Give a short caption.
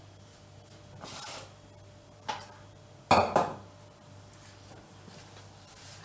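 Fresh yufka pastry sheets rustling softly as they are unfolded and spread on a countertop.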